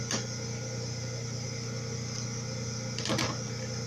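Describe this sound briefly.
Sewing machine stitching bias binding onto a fabric edge in two short runs, each speeding up and slowing down again, over a steady low hum. A few light clicks fall between the runs.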